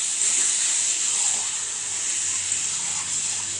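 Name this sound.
frying chicken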